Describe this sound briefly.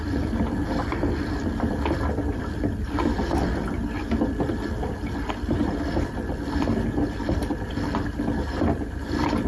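Vintage Casdon toy washing machine washing: its small drum turns, and clothes and water slosh inside with irregular light clicks and splashes over a low hum.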